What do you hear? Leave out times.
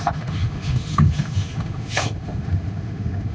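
Low, steady rumble of a car rolling along a gravel lane, heard from inside the cabin.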